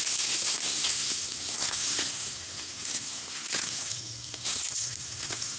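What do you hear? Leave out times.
Dry bamboo leaves and twigs rustling and crackling in irregular crunches and snaps as someone moves through the leaf litter and handles the stems.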